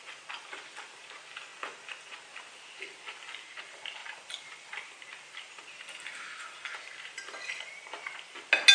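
Close-miked chewing with small wet mouth clicks, then a fork scraping in a bowl and, near the end, a loud ringing clink of the metal fork striking the bowl.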